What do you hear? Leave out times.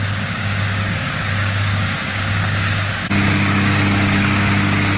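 Schlüter tractor's diesel engine running steadily at work in the field.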